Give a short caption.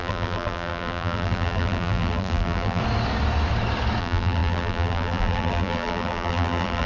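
Steady low rumble and hum of motor traffic.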